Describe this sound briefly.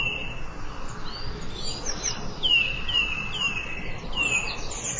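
Songbirds singing, several at once, in quick runs of repeated short chirps and trills.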